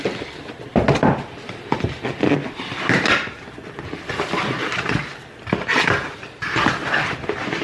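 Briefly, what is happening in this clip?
Cardboard graphics-card box being handled: scraping and rustling as the printed outer sleeve slides off the plain inner box, with irregular knocks and bumps.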